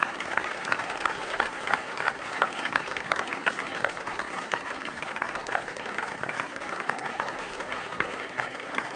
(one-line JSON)
{"title": "riola-la banda al bar-take the cage train", "latitude": "44.23", "longitude": "11.06", "altitude": "255", "timezone": "GMT+1"}